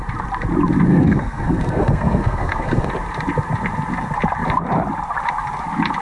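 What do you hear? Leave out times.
Muffled underwater sound picked up by a GoPro in its waterproof housing as it moves through the water.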